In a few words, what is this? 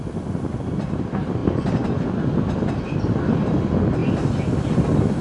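train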